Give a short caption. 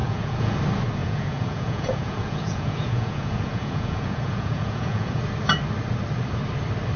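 Induction cooker running.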